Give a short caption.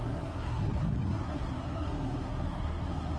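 Mercedes-Benz CLS 450's turbocharged 3.0-litre inline-six, heard at its exhaust, idling steadily.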